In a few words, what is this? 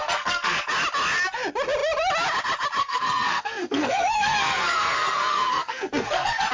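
laughter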